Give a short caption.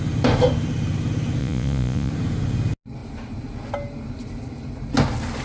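Steady low rumble of a gas hob under a wok of chicken simmering in sauce and water.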